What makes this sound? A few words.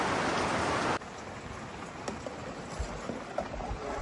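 rain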